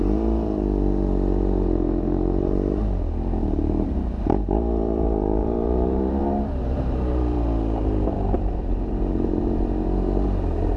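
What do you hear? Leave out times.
BMW R1200GS Adventure's boxer-twin engine through an aftermarket SC Project GP exhaust, revving up and easing off again and again at low road speed, over a deep rumble. A few short sharp clicks break in now and then.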